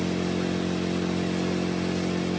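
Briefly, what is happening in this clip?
Small gasoline engine of a pressure-washing rig running steadily at a constant speed.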